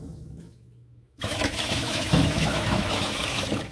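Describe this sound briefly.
Kitchen tap running steadily while a cooking pot is rinsed out.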